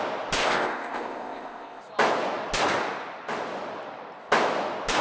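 Glock 17 9mm pistol fired seven times at uneven intervals of about half a second to a second, each shot ringing off in a long echo down the indoor range.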